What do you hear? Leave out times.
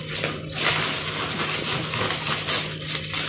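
Papers and the contents of a handbag rustling and being handled as they are rummaged through, with small irregular clicks and crinkles, over a steady low hum.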